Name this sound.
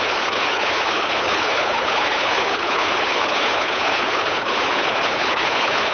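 river water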